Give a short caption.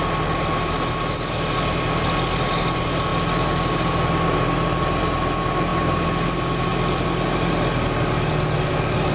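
US Marine AAV7 amphibious assault vehicle's diesel engine running steadily under way through water.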